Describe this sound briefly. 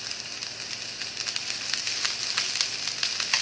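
Onions sizzling in olive oil in a metal wok, stirred with a wooden spatula that scrapes and taps against the pan now and then. The frying hiss is steady, with small crackles and clicks over it.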